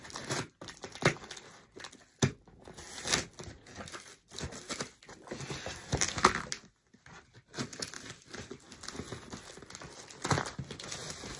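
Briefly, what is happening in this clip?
Cardboard parcel being opened by hand: irregular rustling, crinkling and tearing of the box's tape and packing.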